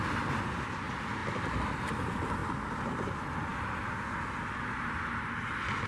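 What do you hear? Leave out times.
Diesel engine of a GE Evolution Series (GEVO) freight locomotive running as the train approaches.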